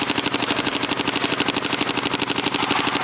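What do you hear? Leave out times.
Planet Eclipse GSL paintball marker firing a long, unbroken string of rapid, evenly spaced shots.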